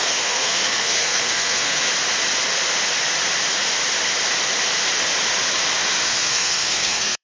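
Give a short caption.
Heavy rain pouring down and pelting a corrugated sheet-metal roof.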